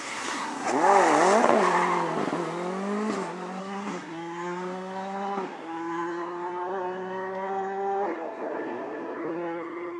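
Ford Fiesta rally car engine, loudest about a second in with revs rising and falling as it slows for a bend, then accelerating hard through the gears: four upshifts, each a sudden drop in pitch followed by a steady climb in revs.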